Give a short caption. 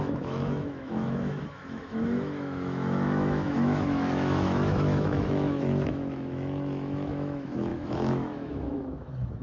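A car engine revving hard, its pitch rising and falling over and over as the car slides in circles with its wheels spinning in loose sand. A hiss of spraying sand and tyre noise runs along with it.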